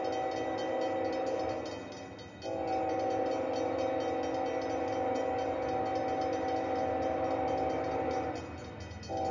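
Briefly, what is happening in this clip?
Freight locomotive air horns.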